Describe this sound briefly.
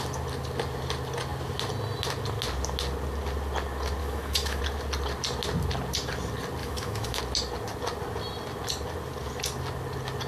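Close-up chewing of crunchy green papaya and pig ear salad.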